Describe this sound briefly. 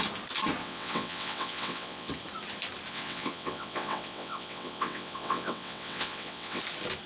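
Rough collie puppies, about three weeks old, nursing: irregular wet suckling clicks and smacks with small squeaks and grunts scattered throughout.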